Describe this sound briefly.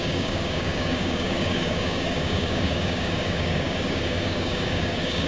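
Eurocopter EC135 T2i helicopter starting up on the ground: the twin turboshaft engines' whine rises in pitch as the rotor spools up, growing steadily louder.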